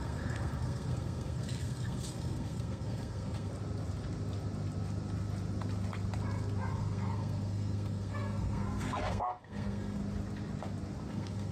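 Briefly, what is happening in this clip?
American Bully dogs barking and yipping now and then, over a steady low hum.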